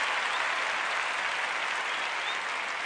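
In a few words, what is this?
applause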